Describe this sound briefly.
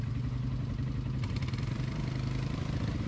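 ATV engine running under a varying throttle, its pitch swelling and easing several times.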